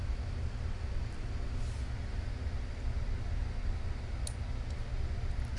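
A steady low background hum with a few faint, light clicks of metal tweezers handling small brass lock pins and a brass lock cylinder.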